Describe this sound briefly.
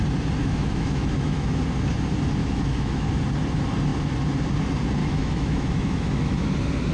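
Diesel engine of a Cat excavator fitted for the rails, running steadily: an even, low rumble.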